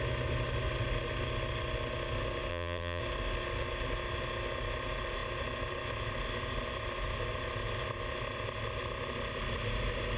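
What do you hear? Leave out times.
Motorcycle running steadily at cruising speed, its engine mixed with steady wind and road noise on a camera mounted by the front fender.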